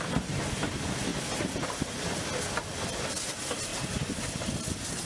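Small steam tank locomotive passing close by: a steady hiss with scattered clanks and knocks from the wheels and running gear.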